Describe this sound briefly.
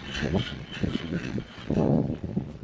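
Indistinct voices of people in the background.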